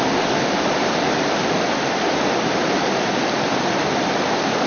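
Steady rush of flowing river water, even and unbroken.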